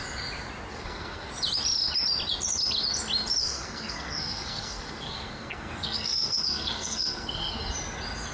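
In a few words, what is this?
songbird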